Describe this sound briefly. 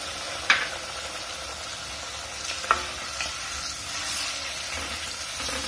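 Oily spice masala sizzling and bubbling in a steel pot, with soaked chillies and their soaking water just added, as it comes to a boil. A spoon stirs it and knocks on the pot a few times.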